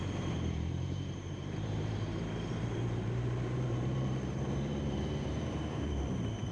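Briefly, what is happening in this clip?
Engine and road noise heard from inside a moving vehicle.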